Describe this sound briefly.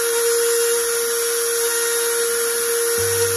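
CNC router engraving wood.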